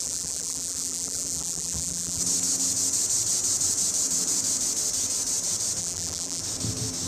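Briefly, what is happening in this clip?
Green Annual Cicadas (Tibicen linnei) singing in the treetops: a continuous high, shrill buzz.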